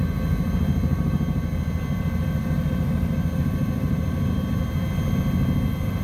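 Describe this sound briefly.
Cabin noise of a Kawasaki-Vertol KV-107 (HKP 4) tandem-rotor helicopter climbing after take-off: a steady, loud low rotor rumble under several steady high turbine and gearbox whines.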